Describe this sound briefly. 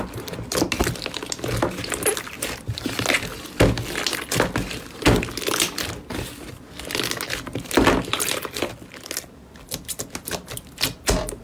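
Slime, partly filled with foam beads, being pressed and squeezed by hand.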